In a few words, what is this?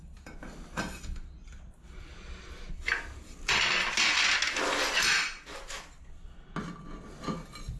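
ceramic tiles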